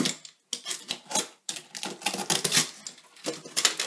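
Packing tape being slit and ripped off a cardboard box, the flaps scraping and rustling, in a series of short tearing and crackling noises.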